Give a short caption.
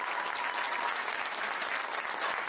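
Audience applauding: many hands clapping in a dense, steady patter.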